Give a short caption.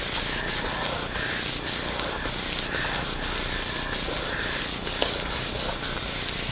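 Hands rubbing back and forth over a sheet of cardstock, pressing it onto a paste-covered stencil to transfer the print.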